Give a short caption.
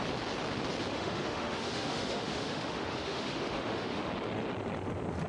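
Loud wind rush on the microphone over an electric golf cart running at about 24 mph, near its top speed. The cart is a Club Car DS fitted with an upgraded motor.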